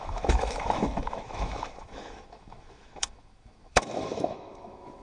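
Running footsteps thudding for about two seconds and fading as the runner stops. A sharp click a little after three seconds in, then a single loud rifle shot about four seconds in.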